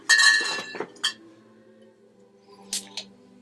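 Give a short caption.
Glass clinking and knocking as a drink is taken: several separate sharp hits of glass.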